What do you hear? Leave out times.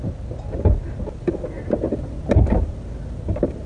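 Hand tools working on an engine: a ratchet clicking and wrenches and sockets clinking on metal as bolts are undone.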